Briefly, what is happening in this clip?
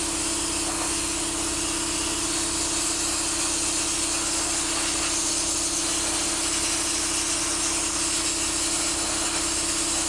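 Pressure-pot sandblaster blasting abrasive onto the sheet steel of a 1936 Ford truck hood: a loud, steady hiss of air and sand, with a steady hum underneath.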